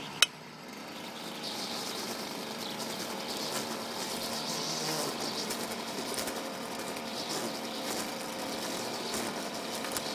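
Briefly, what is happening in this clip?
Petrol string trimmer running steadily at working speed.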